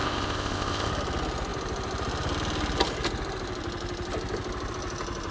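Honda Little Cub's single-cylinder four-stroke engine, bored up to 88cc, running steadily at low revs and slowly getting quieter. A couple of light clicks come about three seconds in and near the end.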